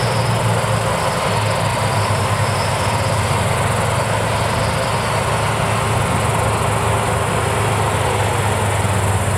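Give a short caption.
Palesse GS12 combine harvesters working: a steady drone of engines and threshing machinery.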